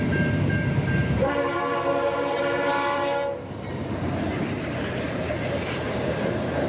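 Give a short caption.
Norfolk Southern freight locomotive's air horn sounding several long chord blasts as the train approaches, over a bell ringing in a steady pulse.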